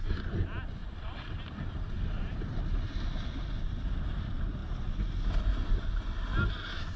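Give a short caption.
Snowboard sliding and carving over packed, groomed snow, with wind buffeting the action-camera microphone in uneven swells.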